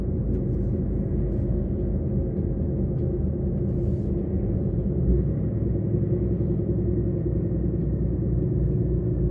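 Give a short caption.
Truck's diesel engine running steadily as it drives along, with tyre and road noise.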